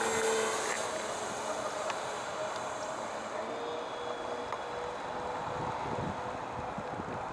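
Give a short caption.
Hangar 9 Twin Otter radio-controlled model airplane's twin motors droning in flight.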